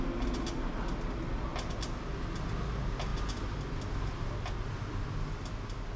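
Steady low rumble with scattered, irregular clicks and ticks as a screw-type strut spring compressor is cranked down by its T-handle on a coilover's coil spring.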